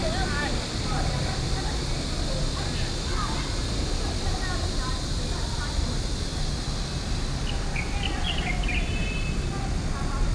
Diu Diu Dang Forest, Yilan City - in the Square
Sitting in the Square, Very hot weather, Many tourists
Sony PCM D50+ Soundman OKM II